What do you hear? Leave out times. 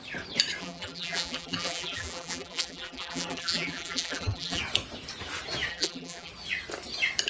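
Close-up eating sounds: chopsticks clicking and scraping against a bowl, mixed with chewing of food.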